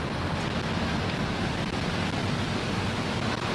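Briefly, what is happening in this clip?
Steady low rumble of diesel buses idling in a covered bus interchange.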